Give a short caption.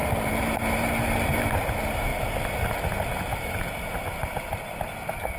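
Motorcycle engine on the move, its pitch climbing and dropping several times as the rider opens and closes the throttle, over the crunch and ticking of tyres on a gravel road.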